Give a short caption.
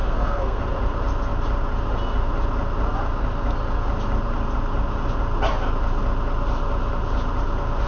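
Irisbus Citelis 12 city bus engine idling steadily while the bus stands at a stop.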